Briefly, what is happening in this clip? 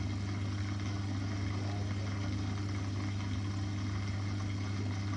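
Aquarium filter pump humming steadily, with a faint even hiss of moving water.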